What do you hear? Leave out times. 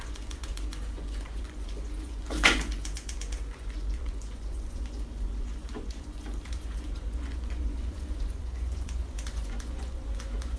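Rats scrabbling about, claws clicking and scratching on tile, brick and glass jars, as a scatter of faint crackles over a steady low hum.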